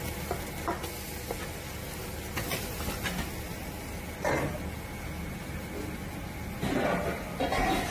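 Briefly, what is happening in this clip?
A metal spoon stirring thick chili seasoning paste in a stainless steel bowl, with scattered clinks against the bowl and a few louder scraping bursts, over a steady background hum.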